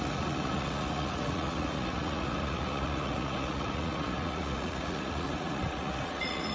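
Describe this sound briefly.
Gantry-type CNC grinding machine running as its wheel head works a workpiece on the table.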